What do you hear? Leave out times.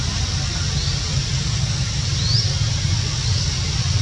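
Steady outdoor background: a low rumble under a faint hiss, with about a dozen short, high, rising chirps scattered through it.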